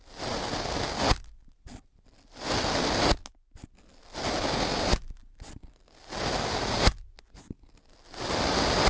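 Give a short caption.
Metal tube pushed down into kinetic sand and drawn back out, over and over.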